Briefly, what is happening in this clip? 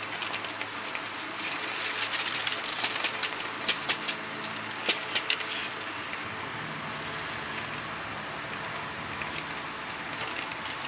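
Hands handling dried ridge gourd pods and loose seeds on a woven plastic sack: rustling with scattered sharp clicks and taps over a steady hiss.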